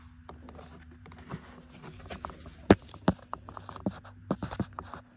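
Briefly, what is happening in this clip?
Hands rummaging through a bundle of wires in a plastic cable channel: rustling and scraping with scattered clicks.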